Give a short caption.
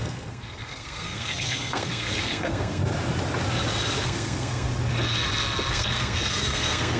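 Pickup truck engine working as it pushes snow with a front plow blade.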